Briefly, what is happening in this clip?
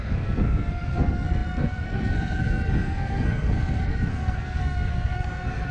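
Electric skateboard's direct-drive motors whining under power while riding, over heavy wind and wheel rumble.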